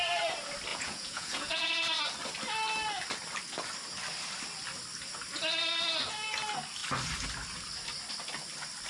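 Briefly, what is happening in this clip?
Farm animals calling.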